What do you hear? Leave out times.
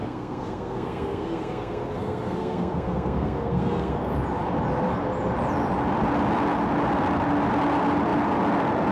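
Singapore MRT electric train heard from inside the carriage as it pulls away.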